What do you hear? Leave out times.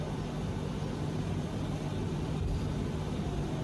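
Steady low machine hum with a rush of air from a generator unit running close by.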